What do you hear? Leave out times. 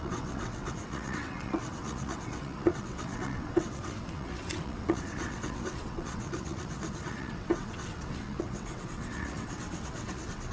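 Black pencil scratching and rubbing across drawing paper in repeated shading strokes. About ten sharp ticks are scattered through it.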